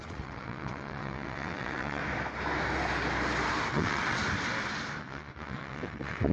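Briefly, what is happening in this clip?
Steady rumble of an airplane passing overhead, mixed with general city traffic noise.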